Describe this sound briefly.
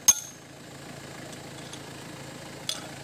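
A steel bar, used in place of a hammer, striking a steel punch held against a truck's front wheel hub: sharp metal-on-metal clinks in irregular bunches of two to four.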